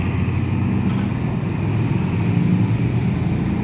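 Diesel engine of an Akas intercity bus running as it pulls away, its low engine note fading about two seconds in, over street traffic noise.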